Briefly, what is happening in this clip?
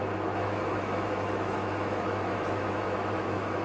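Challenger MT765B tractor's diesel engine idling steadily at about 1000 rpm, heard from inside the cab as a low, even hum.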